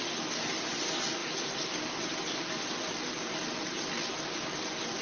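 A steady, even hiss with no distinct events, like a running tap or fan.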